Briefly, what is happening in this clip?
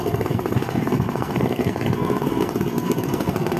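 Motorcycle and scooter engines running close by in slow traffic, with a loud, fast, even rattle.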